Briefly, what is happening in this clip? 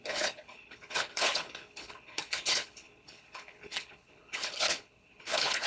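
A paper butter wrapper crinkling and rustling in irregular short bursts as soft butter is squeezed and scraped out of it into a stainless steel bowl. A few soft knocks against the bowl come in among them.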